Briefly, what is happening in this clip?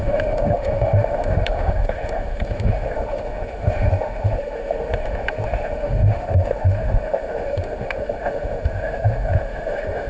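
Underwater sound through a submerged camera: a steady droning hum with muffled water movement, irregular low thumps and scattered small clicks.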